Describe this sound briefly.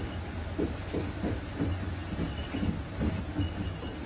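Passenger train heard from inside the coach while running: a steady low rumble of wheels on the rails, with frequent knocks and rattles and brief high squeaks now and then.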